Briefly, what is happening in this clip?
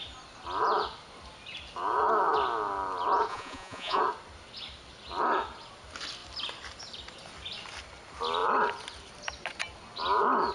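Black howler monkey roaring calls.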